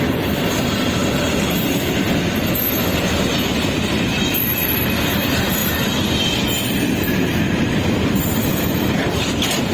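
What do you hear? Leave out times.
TGM8 diesel locomotive approaching, growing louder.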